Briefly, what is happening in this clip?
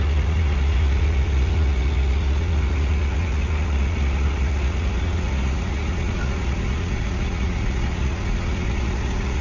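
Heavy diesel machinery engine running steadily at a low, even speed.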